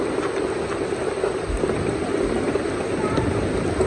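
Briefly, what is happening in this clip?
Heavy rain falling.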